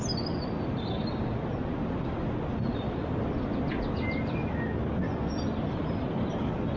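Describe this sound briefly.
Steady outdoor background noise with a bird calling.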